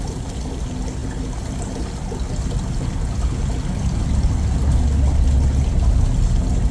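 Steady trickle of water from a small tiered stone fountain, with a low rumble that grows louder about halfway through.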